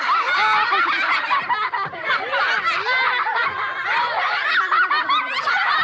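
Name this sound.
children laughing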